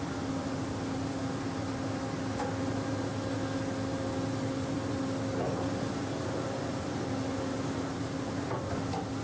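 Makino MC65 horizontal machining center running: a steady mechanical hum with a held tone, and a few light clicks and knocks scattered through.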